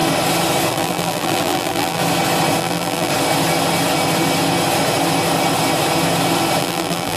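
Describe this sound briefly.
CNC milling machine spindle running steadily while a small end mill cuts a thin aluminium plate, a constant machine whine made of many steady tones.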